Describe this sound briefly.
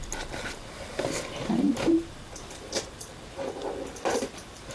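Light clicks and rustles of small objects being handled and moved about while a small plastic watercolour palette is fetched.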